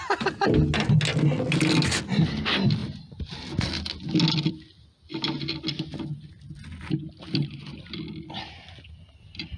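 A hooked largemouth bass splashing and thrashing at the water's surface as it is landed by hand, with sharp clicks and knocks from handling it and the rod. The splashing is busiest in the first half and thins to scattered knocks later.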